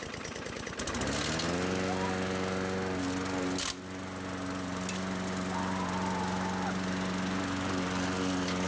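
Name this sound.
lawn mower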